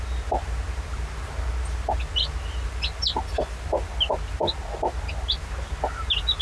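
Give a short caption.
Broody hen clucking in short, irregularly spaced low clucks, with newly hatched chicks peeping in brief high notes.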